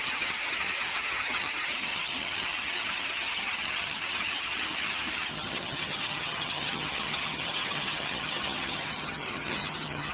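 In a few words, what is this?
gushing water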